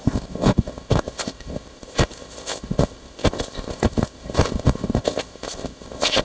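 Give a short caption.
Scissors snipping through the tape and straps of a cardboard package, heard as a run of irregular short clicks and rustles.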